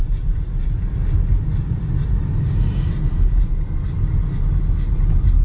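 Steady low rumble of tyres and engine heard from inside a moving car's cabin.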